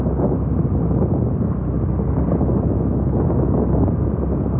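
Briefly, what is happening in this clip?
Wind buffeting the microphone of a moving scooter, a steady rumble over the scooter's engine and tyre noise.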